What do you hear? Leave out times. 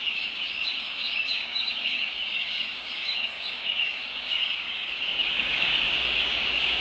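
A dense, steady chorus of birds chirping outdoors.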